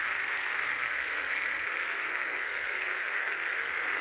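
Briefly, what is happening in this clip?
Loud, steady static-like hiss with no breaks, strongest in the upper-middle range.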